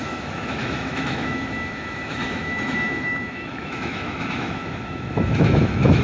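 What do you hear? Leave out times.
Freight train of autorack cars passing close by, its wheels clattering over the rail joints with a heavy rumble.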